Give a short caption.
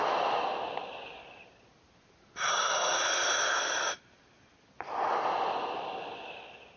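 Slow, deep breathing.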